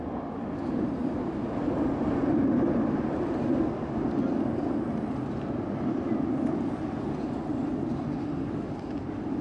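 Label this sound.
jet aircraft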